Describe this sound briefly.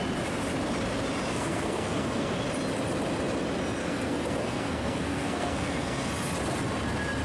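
CN intermodal double-stack freight train's loaded well cars rolling past close by: a steady, loud rolling noise of steel wheels on rail.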